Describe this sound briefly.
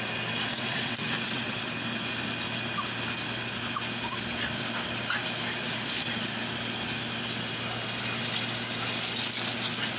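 English cocker spaniel giving short, soft whimpers now and then while sniffing at a cat, with small scattered clicks and rustles, over a steady high-pitched hiss.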